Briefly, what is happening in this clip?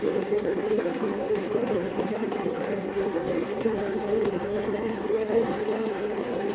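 Circular linking machine (kettel) running steadily as it links a knitted waistband onto the trousers: an even mechanical hum with a light, regular ticking.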